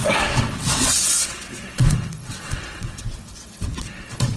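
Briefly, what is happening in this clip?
Gloved hand rubbing and scraping against the underside of a shower tray while pressing silicone sealant into a crack, with irregular handling bumps.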